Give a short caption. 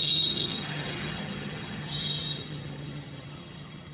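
Sunhouse induction cooker running with a pot of water on it.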